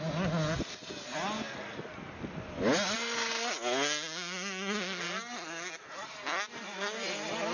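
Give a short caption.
85cc two-stroke motocross bikes revving hard, the engine pitch rising and falling repeatedly as they accelerate and back off.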